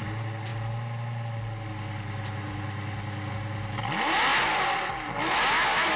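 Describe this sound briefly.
Lamborghini Gallardo V10 engine running at a steady fast idle.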